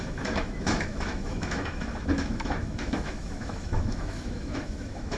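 Footsteps of several people walking on a hard floor: irregular clacking steps over a steady low background noise.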